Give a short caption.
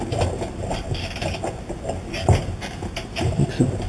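Hands working inside a fuel tank opening, connecting the return lines on a fuel pump bucket: rustling and small plastic clicks.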